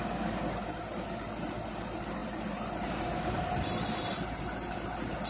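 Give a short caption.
Farm tractor engine running steadily under load while towing a mini round baler that picks up straw.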